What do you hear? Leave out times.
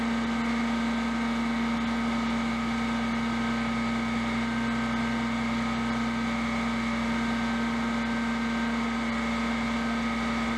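Cummins six-cylinder turbo diesel of a 1987 FWD bucket truck running steadily at a constant speed, with a steady drone that does not change.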